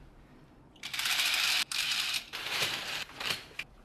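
Hotel room curtains drawn open along their track, the runners rattling and the fabric swishing in a few pulls that start about a second in and stop just before the end.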